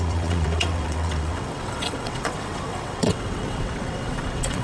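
Scattered sharp metallic clicks and taps of hand tools working on a stainless whisker stay fitting at the bowsprit, with the loudest click a little past the middle. A low steady hum stops about one and a half seconds in.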